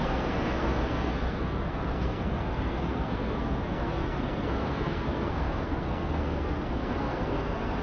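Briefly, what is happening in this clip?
Steady city road traffic going by, with vehicle engines and tyre noise.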